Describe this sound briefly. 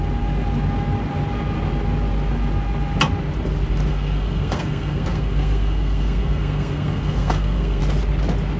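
Steady low machinery drone aboard a warship.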